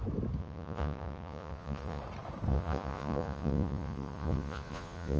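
Rear loader garbage truck's engine running while the truck stands, with gusty wind on the microphone and a few sharp knocks.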